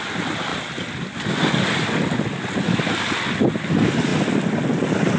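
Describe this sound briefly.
Wind buffeting the microphone over the rush of water along a sailboat's hull as it sails.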